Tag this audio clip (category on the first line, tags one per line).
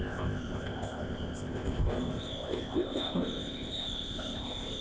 Soundscapes > Urban
break
breaks
field-recording
platform
rail
railway
railway-station
station
train
trains